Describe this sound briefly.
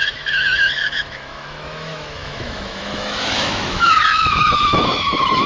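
Opel Vectra driven hard, its tyres squealing in about five long screeches over the rumble of the car.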